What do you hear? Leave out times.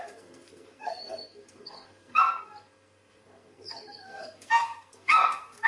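A dog barking.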